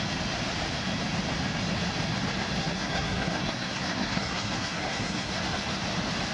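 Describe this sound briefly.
Freight train of covered hopper cars rolling past close by, a loud steady rumble of steel wheels on rail with clickety-clack.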